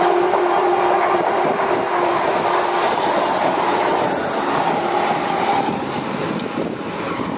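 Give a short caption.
Renfe Alvia Class 130 (Talgo 250) electric trainset running through a station at speed without stopping.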